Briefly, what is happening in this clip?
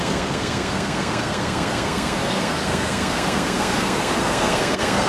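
City transit bus engine idling with a steady low hum over constant street traffic noise.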